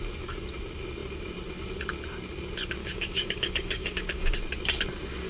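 Instant noodles cooking in hot water under a glass lid, a steady low simmer, with a quick run of about ten light ticks in the middle and a soft knock shortly after.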